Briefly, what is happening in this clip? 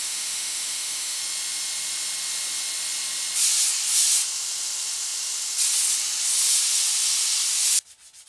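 Belt grinder running with the wooden sword handle pressed to the abrasive belt.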